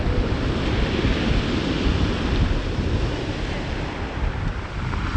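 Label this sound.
sea waves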